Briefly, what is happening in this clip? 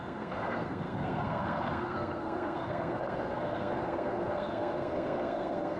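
Skateboard wheels rolling on rough street pavement.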